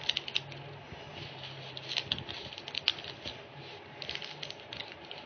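Crinkling and tearing of a KitKat wrapper as a rose-ringed parakeet bites at it and a hand handles the pack: irregular crisp clicks and crackles.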